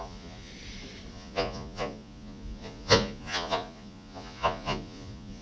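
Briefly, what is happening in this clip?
Hands handling parts inside an open desktop computer case around the motherboard's expansion slots: a string of short clicks and knocks of plastic and sheet metal.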